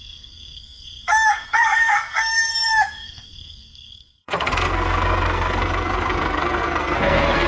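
A rooster crowing once, a drawn-out call of about two seconds. About halfway through, a steady rushing noise with a low hum sets in and runs on.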